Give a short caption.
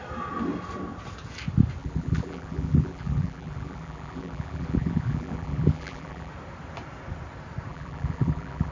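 A modded .25 calibre AirForce Condor SS PCP air rifle firing a single shot, a sharp crack.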